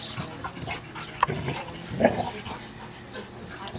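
A pug and a chocolate Labrador play-wrestling, with dog breathing and scuffling sounds. A sharp click comes about one and a half seconds in, and a short, louder dog vocal sound a little after two seconds.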